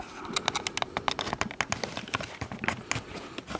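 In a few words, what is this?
handling noise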